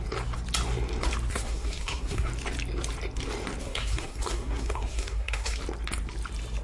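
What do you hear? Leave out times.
Close-miked chewing and crunching of spicy green papaya salad with rice noodles: a dense, continuous run of crisp crunches.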